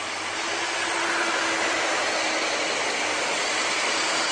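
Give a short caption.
00 gauge model trains running on track laid over carpet: small electric motors whirring and wheels running on the rails, a steady noise with a hum that rises and falls as the trains pass close by.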